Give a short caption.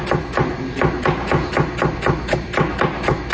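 Tojiro Pro nakiri knife chopping tightly rolled leafy greens into fine shreds on a plastic cutting board.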